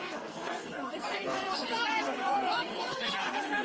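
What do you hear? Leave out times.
Many overlapping voices of soccer players and sideline spectators calling out.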